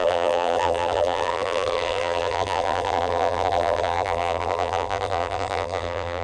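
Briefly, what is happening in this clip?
Small electric motor and gears of a radio-controlled Toyota pickup truck whirring as it drives over dirt.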